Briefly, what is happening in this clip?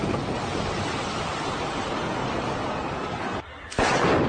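A brick multi-storey building collapsing in an explosive demolition: a steady dense rumble of falling masonry and debris.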